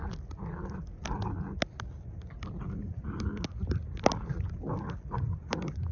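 Two puppies vocalizing in short bursts as they wrestle and play-fight, with many sharp ticks of sleet striking the microphone.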